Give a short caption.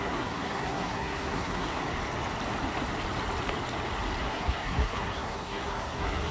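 Shallow river rushing over rocks in a riffle.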